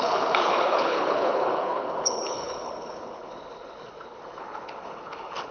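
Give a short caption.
Table tennis play: the ball clicking sharply off the paddles and the table at irregular intervals, echoing in a large sports hall, over a murmur of voices.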